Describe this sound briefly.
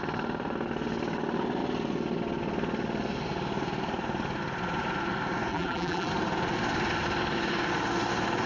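French military helicopter flying past, a continuous beat of rotor and turbine sound.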